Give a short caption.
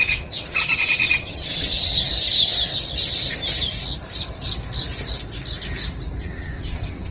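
Baya weaver colony chattering in rapid runs of chips.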